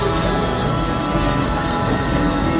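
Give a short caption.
Electric hair clippers running with a steady buzz while trimming hair at the side of the head near the ear.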